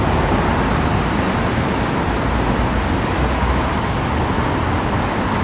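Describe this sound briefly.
Steady background noise, a low rumble with hiss, with no distinct events.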